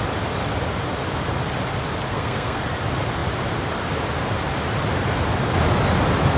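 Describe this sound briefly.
Evening outdoor ambience beside a wood campfire.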